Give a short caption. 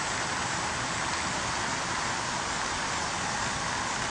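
Steady rushing hiss of water splashing along the shoreline, an even wash of sound that does not change.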